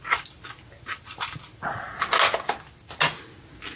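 Irregular light clicks and taps of small parts and hobby tools being handled on a workbench, with a brief soft rustle just before the loudest tap, a little past the middle.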